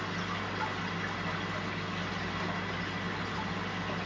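Aquarium pump and filter equipment running: a steady low hum with water fizzing and trickling over it.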